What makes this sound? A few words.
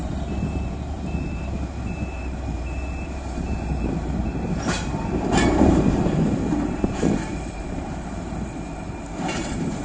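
mining equipment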